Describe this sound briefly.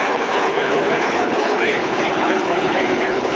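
A field of PASS South super late model stock cars racing in a pack, many V8 engines running hard together, loud and continuous. The combined engine pitch rises and falls in long waves as the pack comes past and goes through the turns.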